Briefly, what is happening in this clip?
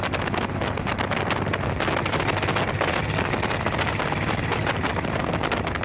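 Motorcycle engine running steadily at cruising speed, nearly buried under heavy wind buffeting on the microphone, with road noise.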